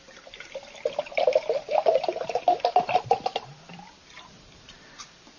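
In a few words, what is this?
pouring water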